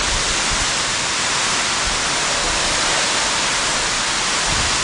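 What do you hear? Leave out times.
A 280-foot underground waterfall pouring down a cave shaft: a steady, even rush of falling water and spray.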